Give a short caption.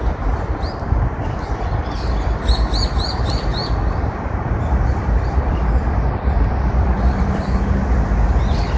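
Small birds chirping.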